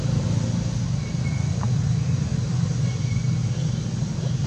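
A steady low rumble of background noise, with two faint brief high chirps about a second and three seconds in.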